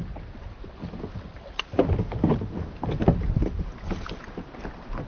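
Water splashing and knocking around a fishing kayak: a run of irregular splashes starting about one and a half seconds in, over a low wind rumble on the microphone.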